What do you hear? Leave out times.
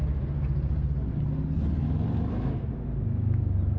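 Street traffic with a vehicle engine running steadily close by, a low even hum.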